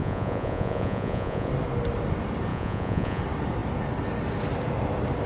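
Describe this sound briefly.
Steady low rumble and drone of industrial machinery at a harbour grain terminal.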